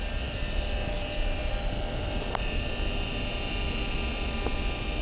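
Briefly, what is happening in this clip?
Steady hum of the cup sambrani machine's hydraulic power pack running.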